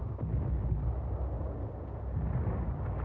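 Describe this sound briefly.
Artillery shell explosions on an old film soundtrack.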